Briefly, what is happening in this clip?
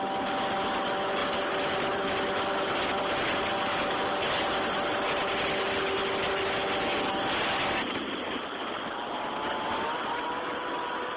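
Yamaha Jog RR scooter's two-stroke engine, tuned with a Hebo Manston kit, held at high steady revs under way.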